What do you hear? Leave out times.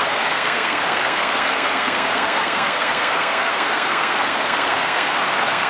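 Small artificial waterfall splashing steadily down a rock wall, a constant rushing hiss.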